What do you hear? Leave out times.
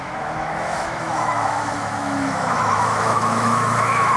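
Subaru Impreza WRX engine driven hard through an autocross cone course, with tyres squealing.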